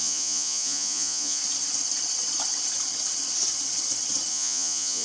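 Water running steadily into a stainless-steel kitchen sink.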